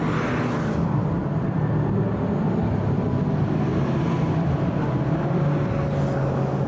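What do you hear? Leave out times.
Car engine running steadily under way, a constant low drone.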